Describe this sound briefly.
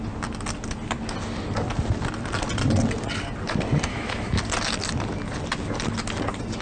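Poker chips clicking as a stack is handled and shuffled at the table: many small, sharp clicks scattered throughout, with faint murmured voices now and then.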